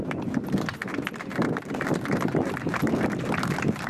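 Small crowd applauding: many uneven, overlapping hand claps.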